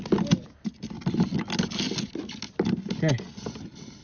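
Rustling and clicking handling noise, as cables and loose attic insulation are moved about close to the microphone, with short bits of talk and an "okay" near the end.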